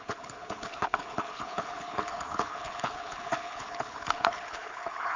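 Kick scooter rolling over a concrete sidewalk with a 3.5-inch floppy disk scraping along the concrete beneath it, its plastic shell being ground away. A steady scraping whine runs under irregular clicks and knocks from the wheels and deck, then cuts off suddenly at the end.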